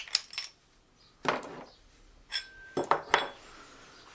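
Steel parts of a hydraulic brake-pipe flaring tool clinking and knocking as it is taken apart: the bracket and punch come off and the die is handled. The clinks are light and separate, several over a few seconds.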